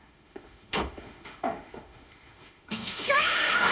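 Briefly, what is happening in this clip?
A few short knocks and clinks of a glass being handled at a kitchen sink.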